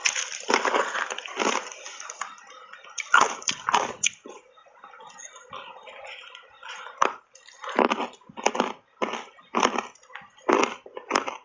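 Crunchy chewing and biting of reshaped ice dusted with matcha powder. The crunches come irregularly at first, go quieter in the middle, then settle into an even chewing rhythm of about two crunches a second.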